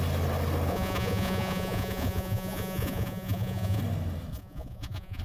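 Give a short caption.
Ford F-150 pickup's engine revving hard as the truck spins its tyres in mud.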